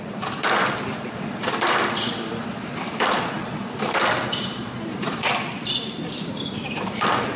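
Squash ball being hit back and forth in a rally: six sharp cracks of racquet and wall strikes, about one every second or so, each ringing briefly off the glass court.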